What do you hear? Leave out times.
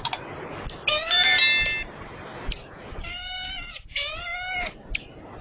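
Pygmy marmosets calling: a continuous string of very high, thin whistles and chirps, many sweeping downward and some held as long, steady high notes.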